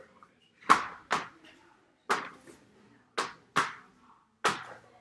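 A ball thrown against a sheet of paper on a wall, hitting with sharp slaps about six times, some in quick pairs.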